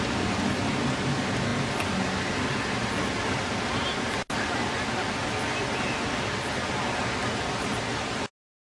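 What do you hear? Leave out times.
Steady hiss of outdoor ambience on a cricket field, with faint distant voices in it.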